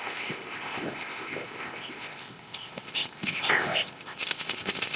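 A dog gives a short whine about three and a half seconds in, over scuffing footsteps. A burst of crackling rustle follows near the end.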